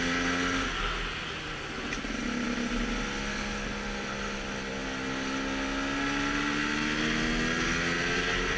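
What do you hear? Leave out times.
KTM 125 enduro motorcycle's two-stroke engine running while riding, its pitch holding, stepping and rising and falling as the rider works the throttle and gears.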